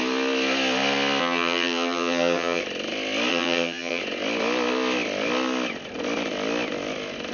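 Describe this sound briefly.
Dirt bike engine running under way on a rough trail, its revs rising and falling over and over as the throttle is worked.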